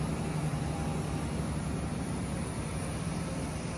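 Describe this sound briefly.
Class 43 HST power car's MTU V16 diesel engine running steadily as the train comes to a stand, its level easing slowly.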